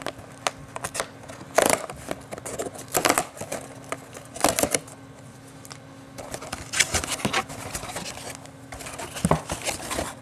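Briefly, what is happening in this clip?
A small cardboard toy box being handled and opened, with a few sharp knocks and taps.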